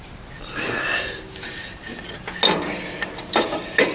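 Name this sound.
metal pulley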